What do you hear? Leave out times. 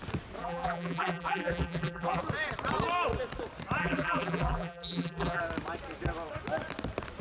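Mini-football match sounds: a ball being kicked again and again on artificial turf, with players shouting to each other.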